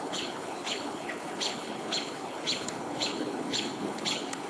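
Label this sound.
songbird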